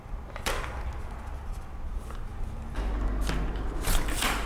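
Digitech camera tripod being handled as its telescoping legs are extended: a sharp click under a second in, then a cluster of clicks and knocks near the end, the loudest of all.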